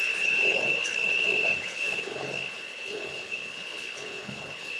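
Electric hand mixer running with a steady high whine, its beaters churning batter in a stainless steel bowl. It is louder for the first two seconds, then settles a little quieter.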